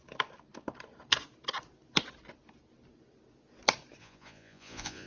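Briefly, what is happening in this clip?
Light clicks, taps and short scrapes of a MacBook's metal L-bracket and plastic case parts being pressed and fitted into the battery bay by hand.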